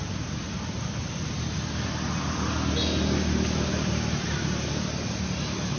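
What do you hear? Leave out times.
Steady low rumble and hiss of background traffic noise.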